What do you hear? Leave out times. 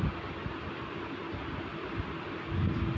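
A pen writing digits on a paper textbook page, with a few soft low knocks from the pen and hand against the book, over a steady background hum.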